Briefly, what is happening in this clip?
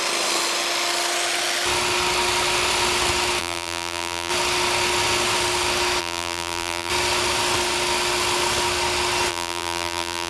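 Biax electric power scraper running, its blade reciprocating against the cast-iron compound slide to cut a crosshatch pattern.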